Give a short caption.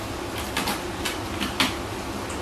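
Two dogs moving about a food bowl on a hard floor: scattered light clicks and taps.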